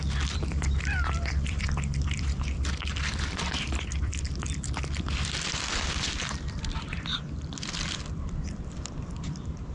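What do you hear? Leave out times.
A cat eating wet cat food from a metal bowl close up, with wet licking and chewing clicks.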